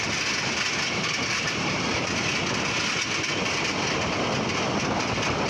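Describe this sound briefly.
Honda motorcycle running steadily, with a constant rushing noise as it rides.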